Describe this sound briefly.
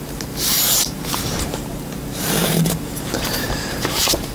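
Pencil scratching along the edge of a book on corrugated cardboard, a few short scratchy strokes with light taps and clicks as the book and pencil are handled.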